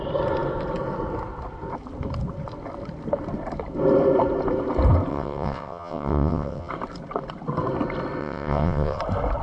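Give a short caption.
Muffled underwater noise from a GoPro in its waterproof housing.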